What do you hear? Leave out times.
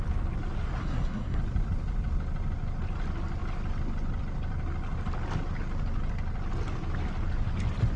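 Fishing boat's engine running steadily with a low hum.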